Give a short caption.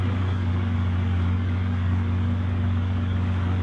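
Ford Super 6 tractor engine running steadily under load, driving a trailed Kemper forage harvester that chops and blows maize, with a Fiat 70-90 tractor pulling the forage wagon alongside.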